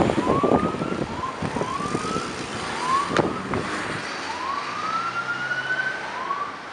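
Emergency vehicle siren sounding in a string of short rising sweeps, with one longer sweep around the middle, fading out near the end. Footstep thumps can be heard in the first half.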